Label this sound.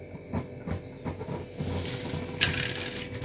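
sizzling batter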